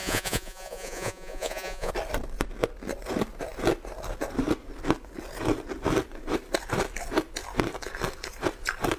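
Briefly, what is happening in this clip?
Close-miked crunching of powdery freezer frost ice, bitten off in mouthfuls and chewed, with dense crisp crackles throughout.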